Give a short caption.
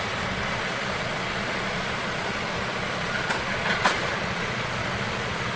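Diesel engine of a hydraulic truck crane running steadily under load as it hoists a counterweight section off a flatbed truck, a constant low drone.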